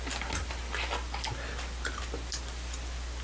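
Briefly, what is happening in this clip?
Soft clicks and taps of a glass soju bottle and glass being handled as soju is poured and the bottle is capped.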